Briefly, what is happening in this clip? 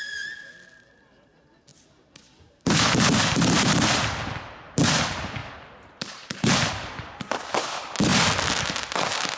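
Daytime fireworks. A whistling firework fades out with falling pitch.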